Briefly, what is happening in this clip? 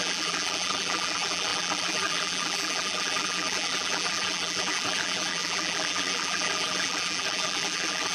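Metal lathe running, its cutting tool turning down the outside of a metal tube: a steady machine whine with several constant tones over the noise of the cut.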